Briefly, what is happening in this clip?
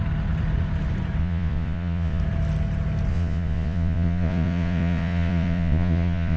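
1994 Kubota B7100D's 0.8-litre three-cylinder diesel running steadily under load as the tractor pulls a single-furrow plough through the soil.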